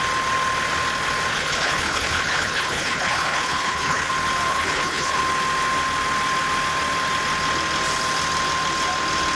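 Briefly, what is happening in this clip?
Semi-truck diesel engines idling steadily.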